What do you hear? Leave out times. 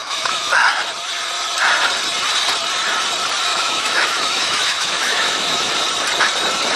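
Sur-Ron Light Bee electric dirt bike riding over a rough, rocky track: the electric motor's steady whine over rattling from the bike.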